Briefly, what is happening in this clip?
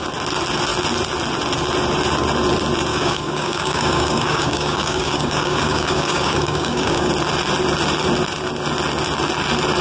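Stick (SMAW) welding arc crackling and sputtering steadily as a rod electrode runs a bead joining thin 14-gauge square tube to thicker 3/16-inch flat bar.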